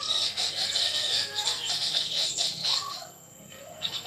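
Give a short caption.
Small birds chirping and twittering without a break, high and busy.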